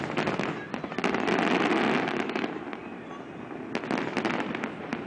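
Fireworks display: aerial shells bursting in quick succession, a dense wash of bangs and crackles. It eases off about two and a half seconds in, with scattered sharp cracks carrying on.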